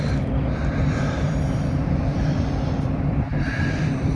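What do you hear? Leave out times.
Steady low hum of an idling engine, with soft breathy rushes coming and going over it.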